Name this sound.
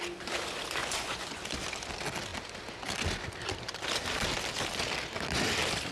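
pruning shears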